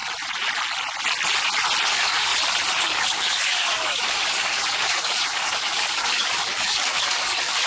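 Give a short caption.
Football stadium crowd cheering a goal.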